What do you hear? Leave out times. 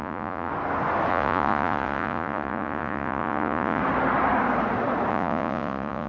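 City road traffic.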